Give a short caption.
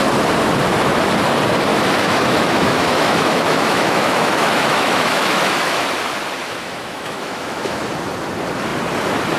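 Ocean surf: waves washing in as a continuous rushing sound.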